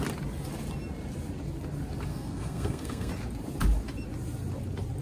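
Steady low rumble of convenience-store background noise with faint scattered clicks, and a single dull thump about three and a half seconds in.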